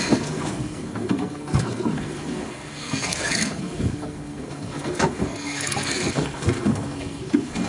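Choppy waves slapping and splashing against the side of a small metal boat hull, a splash roughly every two and a half seconds, with a low steady hum underneath.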